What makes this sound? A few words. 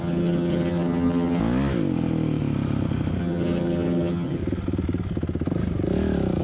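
dirt bike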